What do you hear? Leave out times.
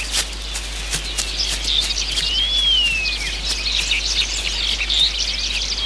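Birds calling.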